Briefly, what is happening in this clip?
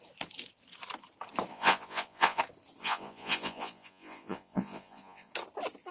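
A blue plastic strap being pulled tight and knotted around a bundle of split wood poles: a rapid run of dry crackles, rubbing and creaks from the strap and the wood.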